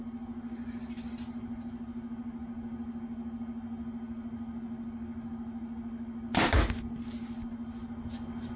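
Darton Prelude E32 compound bow firing a 420-grain arrow: a single loud, sharp double crack about six and a half seconds in, over a steady low hum.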